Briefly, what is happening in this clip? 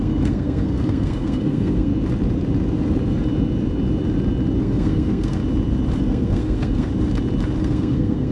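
Boeing 737-300's CFM56 turbofan engines at takeoff thrust, heard from inside the cabin during the takeoff roll.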